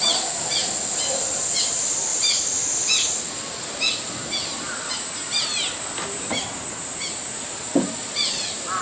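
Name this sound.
insects and birds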